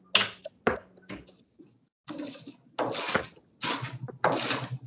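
Chef's knife cutting through a stacked red onion on a cutting board: a couple of sharp taps, then a run of crisp slicing cuts about every half second or so.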